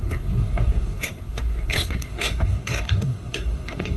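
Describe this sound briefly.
Light, irregular metallic clicks and taps of a nut driver working on the terminal box of an old Brook electric motor, with its steel terminal cover plate knocking against the motor housing.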